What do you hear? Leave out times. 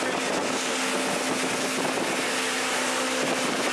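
Motorboat under way at speed: the engine's steady drone under a loud rush of water churned up in the wake.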